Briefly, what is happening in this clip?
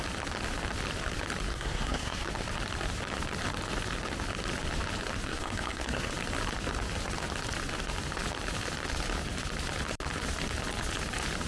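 Steady rain falling, a dense patter of drops.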